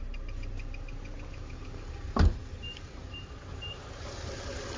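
A Nissan Pathfinder's turn-signal flasher ticks rapidly: hyper flash, because the LED bulbs draw too little current for the relay. The ticking fades out in the first second and a half over the low hum of the idling V6. About two and a half seconds in comes one loud thump, then three short, high beeps.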